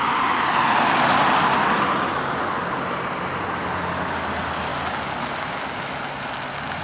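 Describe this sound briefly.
A car passing close by.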